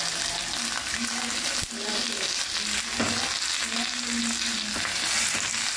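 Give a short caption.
Salmon pieces sizzling as they pan-fry in hot oil with sautéed onion, garlic and ginger.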